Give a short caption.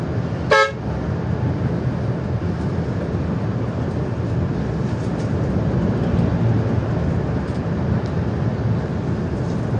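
Steady engine and road drone heard from inside a moving coach's cabin.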